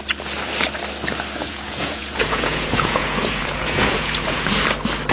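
Crisp fuchka (pani puri) shells crackling as fingers pick them up and poke holes in them, mixed with chewing: a scatter of small sharp clicks and crunches.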